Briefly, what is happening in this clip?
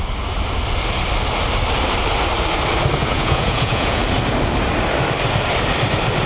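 Diesel-hauled passenger train passing close by, with a Class 37 and a Class 47 locomotive at either end of a rake of coaches: a loud, steady rumble of engines and wheels on the rails.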